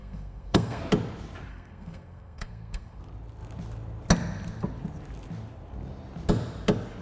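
Torque wrench with a 17 mm socket clicking sharply as the rear brake caliper bracket bolts reach 79 foot-pounds. There are five clicks: a pair about a second in, one near the middle, and another pair near the end.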